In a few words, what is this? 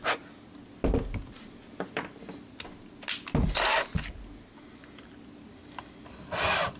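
drill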